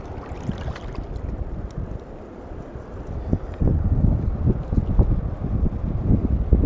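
Wind buffeting the microphone: a low rumble that gets louder and gustier about halfway through, with a few faint clicks near the end.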